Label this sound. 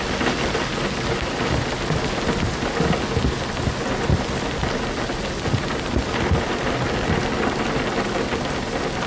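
rain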